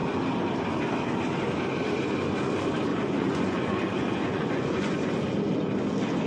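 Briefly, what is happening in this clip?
Reversible drum concrete mixer running steadily and loudly, its electric drive turning the drum, a steady mechanical noise with faint steady tones above it.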